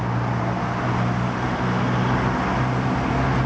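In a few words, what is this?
crane engine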